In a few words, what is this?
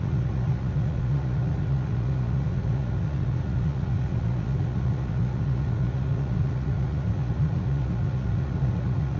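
rumble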